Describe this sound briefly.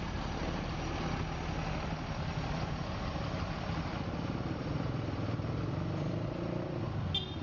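Mercedes-Benz OH 1626 coach's rear-mounted diesel engine running steadily under load as the bus climbs a steep hill, with motorcycles passing close by. The owner says it still lacks power on the climb and needs further tuning.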